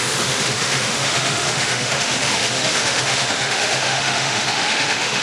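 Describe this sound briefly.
CPR 3716, a 2-8-0 Consolidation steam locomotive.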